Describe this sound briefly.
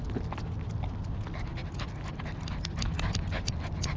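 A corgi panting close to a GoPro on its collar, with a heavy low rumble and frequent sharp clicks from the collar-mounted camera being jostled.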